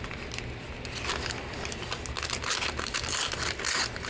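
Crinkled paper handled and torn by hand: a run of short, dry crackles and rips, sparse at first and busier over the last two seconds.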